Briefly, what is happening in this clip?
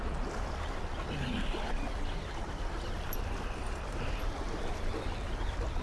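Small waves lapping and splashing against granite jetty rocks, with a steady low rumble of wind on the microphone.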